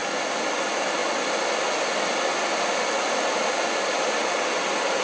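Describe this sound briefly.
Homemade propane burner, a brass-pipe orifice feeding a stainless steel tube, burning with a loud steady hiss of gas and flame.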